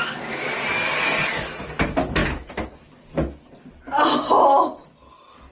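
Handheld hair dryer switched on at full blast, running with a steady whine for about two seconds while it blows out a load of baby powder, then stopping. Handling knocks follow, and about three and a half seconds in there is a short loud outburst of a woman's voice.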